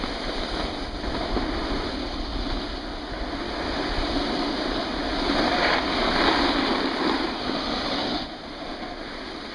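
Wind rushing and buffeting across the camera microphone in gusts, easing off about eight and a half seconds in.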